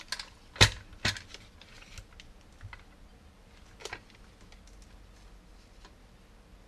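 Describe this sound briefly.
Irregular clicks and taps from handling the opened plastic pump housing and clipping wire leads onto its motor terminals.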